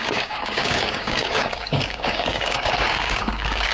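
Packaging being handled: a bag crinkling and rustling as a boxed camera is slid into it, in quick irregular crackles.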